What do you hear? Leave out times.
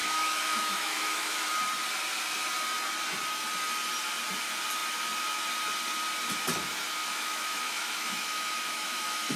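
An electric appliance motor, like a vacuum cleaner, running steadily with a high whine.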